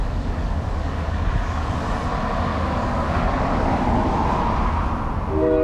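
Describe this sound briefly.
Freight train's diesel locomotive approaching with a low rumble.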